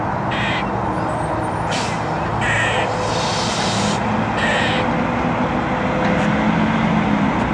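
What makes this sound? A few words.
squirrel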